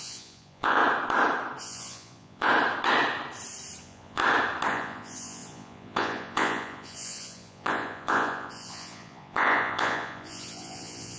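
Hand clapping in a steady rhythm: pairs of claps about half a second apart, a new pair every second and three-quarters or so, six pairs in all, each clap ringing briefly in the room.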